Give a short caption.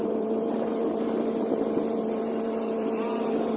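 An engine running at a steady speed.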